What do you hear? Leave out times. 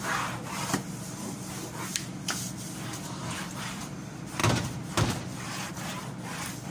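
Broom scrubbing and scraping across the tiled floor under a kitchen counter, with several sharp knocks of the handle against the floor and counter base.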